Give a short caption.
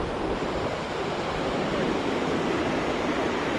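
Atlantic surf washing onto the beach.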